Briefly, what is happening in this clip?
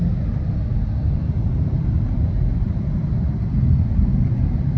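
Car engine heard from inside the cabin, pulling hard under acceleration.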